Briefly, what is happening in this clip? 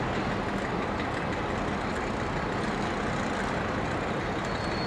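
Steady rushing noise of a burst water pipe's jet spraying over the line, mixed with a DL-class diesel locomotive running as it hauls a freight train slowly past.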